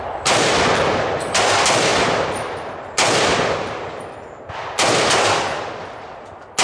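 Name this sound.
gunshot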